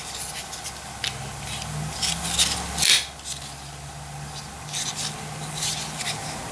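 Large Cold Steel Talwar XL folding knife being handled and folded: one sharp metallic click from the blade and lock about two and a half seconds in, with fainter clicks and rubbing of the blade and handle around it.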